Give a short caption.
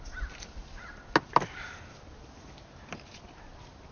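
A few sharp clicks and taps from handling a can of PVC glue and its dauber.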